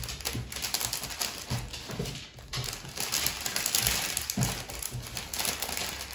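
Plastic packaging crinkling and crackling as it is handled, a steady run of small crackles.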